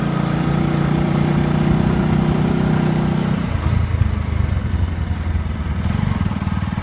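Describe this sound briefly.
Motorcycle engine running while riding, its pitch shifting with throttle and gear changes.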